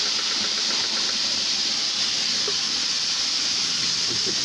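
Wet blended spice paste sizzling in hot oil in a wok, a loud, steady hiss, just after the paste was poured in to sauté.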